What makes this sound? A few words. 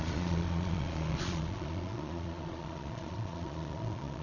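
vehicle engine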